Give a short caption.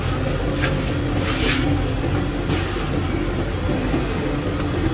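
A steady low hum.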